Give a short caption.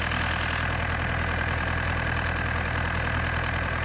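Diesel engine of a 16 kVA standby generator running steadily at constant speed, a strong low hum with a rattly mechanical clatter over it.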